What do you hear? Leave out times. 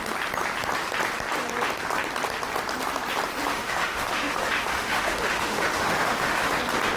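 Audience applauding in a long, steady round of dense hand clapping.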